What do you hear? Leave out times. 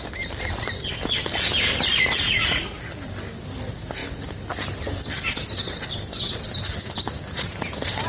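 Outdoor ambience of birds chirping in clusters of quick repeated notes over a steady high-pitched insect drone.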